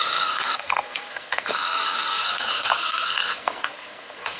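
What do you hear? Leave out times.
Felt-tip pen tracing around a half-hull model on paper: the nib scratches and squeaks on the paper in short strokes.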